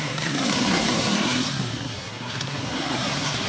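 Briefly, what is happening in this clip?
Enduro dirt bike engines revving in repeated bursts, pitch climbing and dropping again and again, with several bikes running at once.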